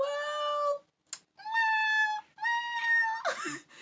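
A young woman's high-pitched, drawn-out whining vocal sounds in place of words: three held notes, the first lower and the next two higher, followed by a short rougher sound near the end.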